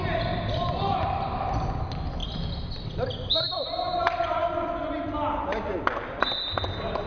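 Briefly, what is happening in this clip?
Basketball being dribbled and bounced on a hardwood gym floor during a game, mixed with players' and spectators' shouting, echoing in a large gymnasium.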